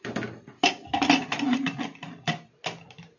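Aluminium pressure cooker lid being fitted on and its handles brought together to lock it: a run of metal clanks and scrapes with several sharp knocks.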